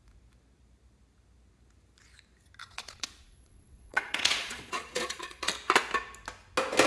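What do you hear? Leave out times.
A small metal tin and the plastic trinkets inside it being handled: bursts of clattering and clicking as the lid opens and the pieces knock and scrape against the tin.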